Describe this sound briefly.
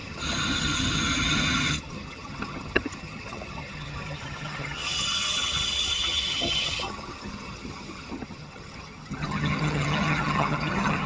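Scuba diver breathing through a regulator.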